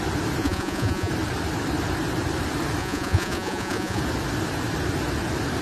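Muddy flash-flood water rushing and churning down a waterfall stream in full spate: a loud, steady rush of water that holds even throughout.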